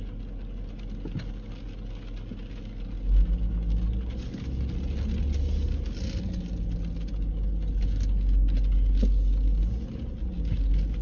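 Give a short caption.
Traffic on a wet city street: cars passing with a steady low rumble.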